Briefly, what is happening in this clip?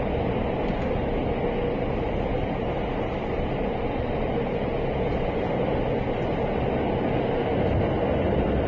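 Cabin of an electric JR West express train running through a tunnel.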